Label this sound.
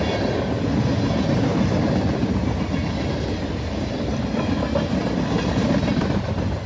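freight train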